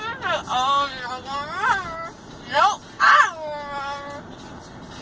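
A teenage girl making wordless whining, wavering vocal sounds, several long cries sliding up and down in pitch, after having her wisdom teeth out. Car road noise runs underneath.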